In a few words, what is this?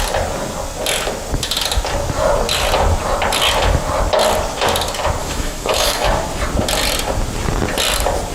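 ratchet wrench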